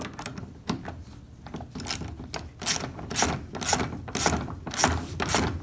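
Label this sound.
ratchet wrench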